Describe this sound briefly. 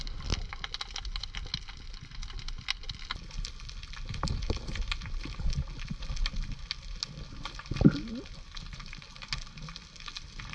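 Underwater reef ambience: a dense, steady crackle of sharp clicks over a low rumble of water, with a few short muffled sounds through it.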